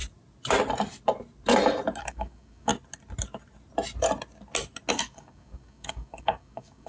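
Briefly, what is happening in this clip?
Plastic Lego bricks being pressed together and handled: irregular clicks, snaps and small plastic clatters.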